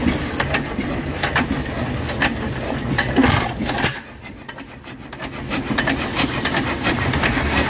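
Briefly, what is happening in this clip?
Antique single-cylinder hit-and-miss gas engines running, including an Economy engine up close.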